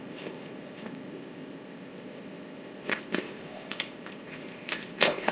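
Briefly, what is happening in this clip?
Handling noise from a small plastic set-top box.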